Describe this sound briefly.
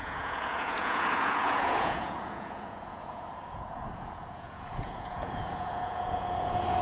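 Road traffic passing close by.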